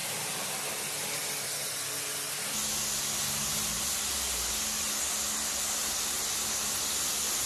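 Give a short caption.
High-pressure water jet from a car-wash lance spraying onto a motorcycle: a steady hiss with a low steady hum underneath.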